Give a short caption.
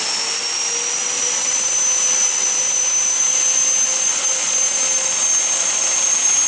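Several electric ducted fans of a radio-controlled Dornier Do 31 model running together: a steady rushing hiss under a high whine. The whine creeps slowly up in pitch as the fans speed up.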